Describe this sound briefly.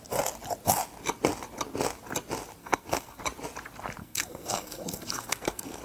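Crispy fried crab being bitten and chewed.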